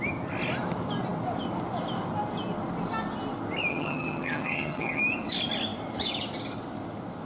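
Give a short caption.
Male common blackbird singing: about five separate phrases of warbled notes, several ending in higher, thinner twittering.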